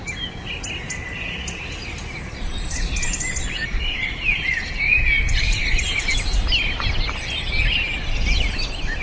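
Many small birds chirping and twittering in quick, short calls over a steady low rumbling background noise that grows louder about two and a half seconds in.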